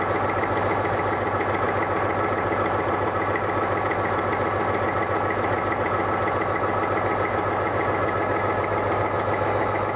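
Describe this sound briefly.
EMD 645 V12 turbocharged two-stroke diesel engine running steadily, heard up close over its uncovered rocker arms and valve gear, which clatter busily under the engine's sound.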